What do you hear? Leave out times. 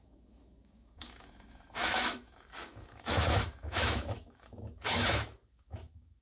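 Cordless drill with a driver bit running screws into a metal electrical box cover plate.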